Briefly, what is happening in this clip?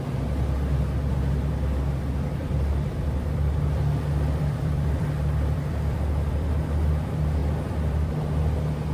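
Car ferry under way: the ship's diesel engines drone steadily.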